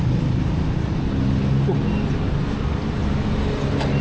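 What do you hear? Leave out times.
Street traffic: a steady low rumble of motor vehicle engines, with no single event standing out.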